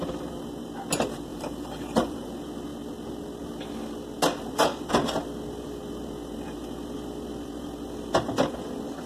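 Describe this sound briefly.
Metal spoon clinking and tapping against a ceramic mug, a dozen or so sharp knocks spread out, with the spoon set down on a steel drainboard.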